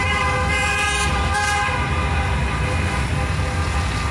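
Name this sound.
car horn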